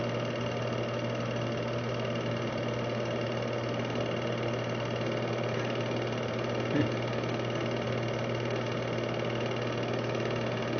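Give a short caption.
8mm film projector running: a steady mechanical whir with a constant hum that does not change when the picture cuts.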